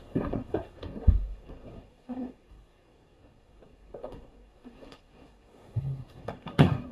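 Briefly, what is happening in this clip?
Alpha Wave GXR-EW plastic bidet seat being pushed and settled onto its mounting bracket plate, its lid lifted and lowered: scattered plastic knocks and rubbing.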